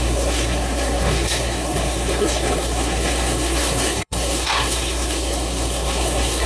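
Thick boneless pork chops sizzling in a hot cast-iron skillet, a steady frying hiss. The sound cuts out for an instant about four seconds in, and a short knock follows just after.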